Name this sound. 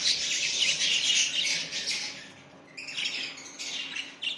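budgerigar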